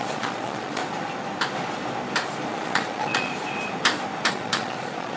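Chalk writing on a blackboard: a dozen or so irregularly spaced taps and scrapes as the letters are formed, with two short high squeaks about two-thirds of the way through.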